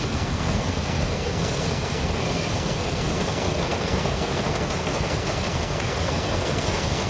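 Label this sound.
freight train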